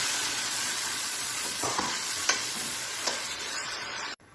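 Onion-and-spice masala sizzling in hot mustard oil in a stainless steel pan as tomato puree is poured in and stirred, with a few clicks of the spoon against the pan. The sizzle cuts off suddenly near the end.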